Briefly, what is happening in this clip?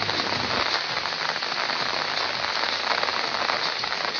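Steady rain falling, a dense patter of many small drops, with a steady high hiss over it.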